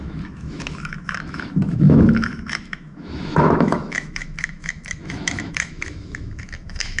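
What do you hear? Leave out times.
Irregular knocks, thunks and clicks of parts and tools being handled and fitted together.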